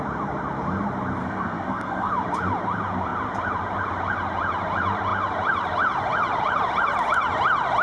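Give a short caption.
Ambulance siren wailing.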